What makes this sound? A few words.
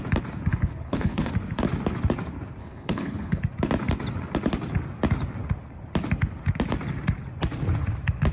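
fireworks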